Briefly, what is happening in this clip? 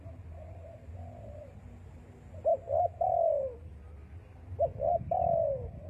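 Spotted dove (tekukur) cooing: short, slightly falling coos in repeated phrases of two or three notes with pauses between. It is the male's call to rivals.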